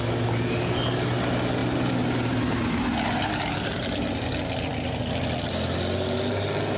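Porsche 911 rally car's air-cooled flat-six engine running at low revs as the car creeps through a slow corner. The steady note dips slightly about three-quarters of the way in, then picks up again.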